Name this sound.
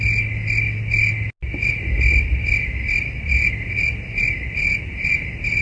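cricket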